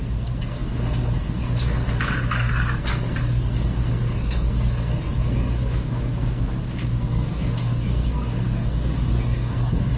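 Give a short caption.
Steady low hum of commercial laundromat washers and dryers running.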